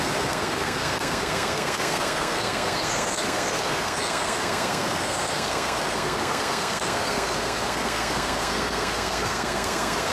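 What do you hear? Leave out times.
Steady rushing outdoor background noise with small birds chirping now and then.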